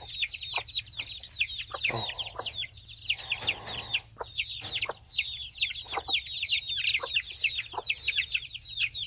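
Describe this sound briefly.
A brood of young chicks peeping without pause, a dense stream of short, high, falling peeps, with brief low clucks from an adult chicken scattered among them.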